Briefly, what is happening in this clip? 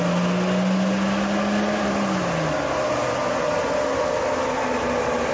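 Toyota 1HZ 4.2-litre six-cylinder diesel, turbocharged with a DTS TD05 and its fuel screw turned up a quarter turn, on a chassis dyno power run.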